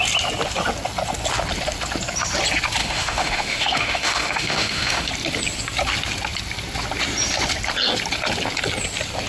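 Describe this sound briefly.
Pigs, a sow and her piglets, rooting and snuffling in dry dirt and twigs while eating, with soft grunts and occasional short high piglet squeaks.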